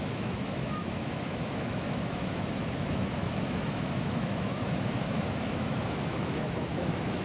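Floodwater pouring over a river dam and churning in the whitewater below it: a loud, steady rush of water.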